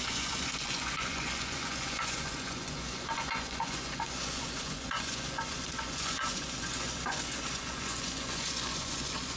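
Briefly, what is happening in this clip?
Beaten egg sizzling in a rectangular tamagoyaki pan over a gas flame, with chopsticks clicking and scraping against the pan now and then.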